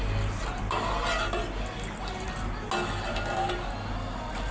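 Steel ladle stirring milk in a steel pot, knocking against the side of the pot with sharp clinks about half a second in and again about two and a half seconds in.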